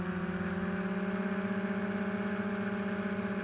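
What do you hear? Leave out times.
Hoverthings Flip Sport quadcopter's four motors and carbon-fibre propellers whining steadily in flight, heard from the onboard camera, several pitches drifting up and down together with the throttle.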